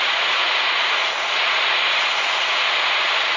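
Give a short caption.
Handheld gas torch burning with a steady, even hiss. It is heating a rust-seized wheel speed sensor stud on the axle housing to free it.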